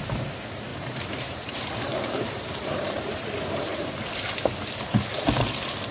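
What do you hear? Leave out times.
Water sloshing and splashing as plastic basins are rinsed and emptied, with a few sharp knocks of plastic basins on wet wooden boards.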